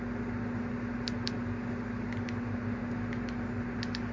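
Steady low electrical hum with room noise, with faint short high ticks coming in pairs about once a second.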